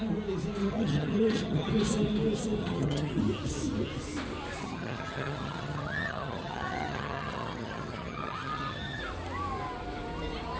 Voltairestr, Weihnachtsmarkt - Revolution
07.12.2008 17:30 Weihnachtsmarkt, Rummelplatz, gefährliches Fahrgeschäft namens Revolution... / christmas market, dangerous fun ride called Revolution
Berlin, 7 December